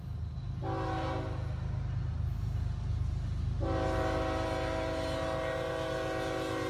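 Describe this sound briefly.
Florida East Coast GE ES44C4 locomotive's air horn sounding for a grade crossing.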